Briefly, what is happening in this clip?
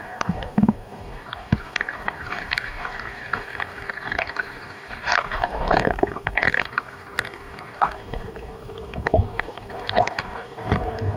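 Sound picked up by a camera held underwater: water gurgling and sloshing around it, broken by many irregular knocks and clicks.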